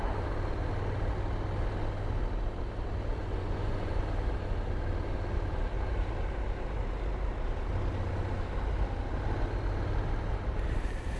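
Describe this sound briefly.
Honda NC750X's parallel-twin engine running at a steady cruise on the road, under an even rush of noise.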